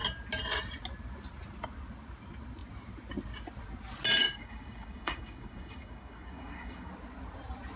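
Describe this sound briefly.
Kitchen clatter: dishes and cutlery clinking and knocking in scattered sharp clicks.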